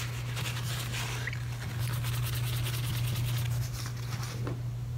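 Paper towel rubbing on a knife blade, wiping off the last of the etching liquid and decal from a freshly electro-etched logo. Scratchy strokes throughout, quickening into a run of rapid back-and-forth strokes from about two to four seconds in, over a steady low hum.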